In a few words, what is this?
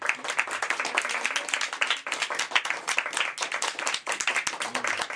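audience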